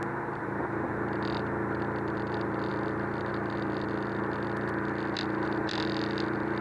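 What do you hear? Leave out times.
Subaru WRX's flat-four engine and tyre-on-road noise heard from inside the cabin while driving.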